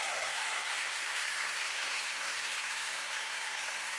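Large concert audience applauding, a steady wash of clapping from a packed hall.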